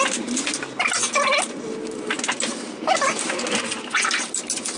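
Several short, faint whining animal calls, each curving up and down in pitch, about a second apart, with light metal clicks of parts being handled between them.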